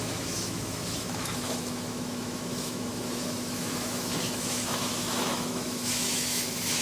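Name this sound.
fire hose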